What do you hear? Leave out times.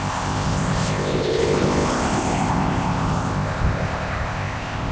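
Boeing 737 twin-jet engines running as the airliner taxis.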